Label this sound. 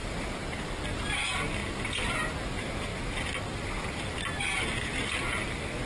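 water splashing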